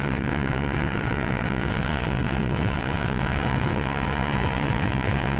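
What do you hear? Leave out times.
Boeing 747-400ER's four jet engines running at taxi power.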